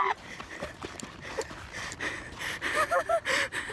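A woman's short startled cry of "ah!" as she slips on an icy path, then quick scrambling footsteps on ice and snow, with breathless gasping laughter about three seconds in.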